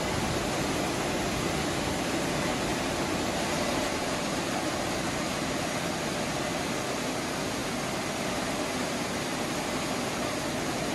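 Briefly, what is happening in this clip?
WashTec rollover car wash gantry running over a car, a steady loud rushing noise of its spray and blower machinery.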